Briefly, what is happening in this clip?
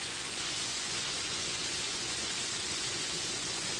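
Whole fish frying in a pan of hot oil.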